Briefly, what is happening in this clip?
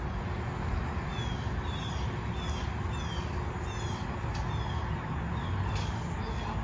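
Steady low outdoor rumble with a faint steady hum, over which a bird gives short, high, falling chirps.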